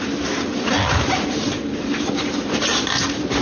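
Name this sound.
paper towel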